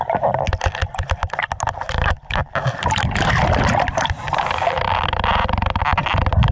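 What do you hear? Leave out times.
Underwater rush of river current against a GoPro housing.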